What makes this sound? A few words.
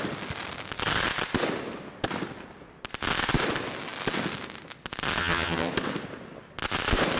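fireworks cake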